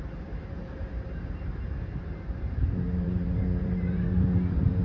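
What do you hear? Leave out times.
A steady low rumble.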